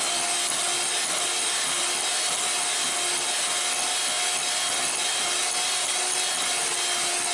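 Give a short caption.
Electric hand mixer running steadily, its beaters whisking chocolate sponge-cake batter in a glass bowl.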